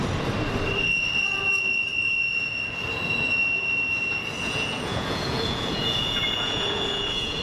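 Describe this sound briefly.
Norfolk Southern intermodal freight train rolling past with a steady, loud rolling noise of wheels on rail.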